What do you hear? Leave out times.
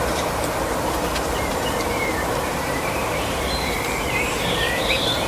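Small birds chirping in short, scattered calls over a steady noisy background with a faint hum.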